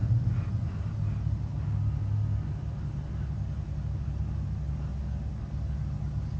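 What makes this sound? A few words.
orchestra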